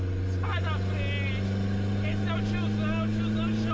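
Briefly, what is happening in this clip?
Car engine heard from inside the cabin, running at a steady drone while cruising.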